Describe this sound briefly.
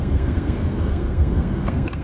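Heavy rain heard from indoors as a loud, steady low rumble, with a few short clicks and noodle-eating sounds from chopsticks and a wooden spoon at a bowl of instant noodles.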